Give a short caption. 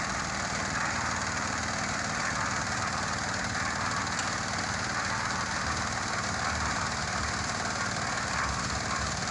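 Portable concrete mixer running steadily on its small engine, the drum turning and churning wet concrete as it is tipped to pour the batch out.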